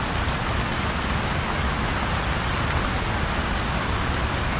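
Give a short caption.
Steady, even hiss of light rain falling.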